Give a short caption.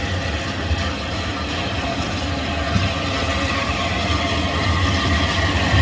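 OO-gauge model train running on the track: a steady motor hum with the rumble of the wheels on the rails.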